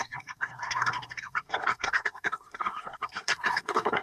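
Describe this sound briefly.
Ducks quacking repeatedly in short, irregular calls, with small clicks from a plastic case and wires being handled.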